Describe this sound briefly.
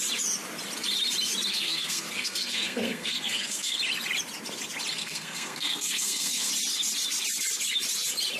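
Budgerigars chattering continuously in quick, high twittering warbles.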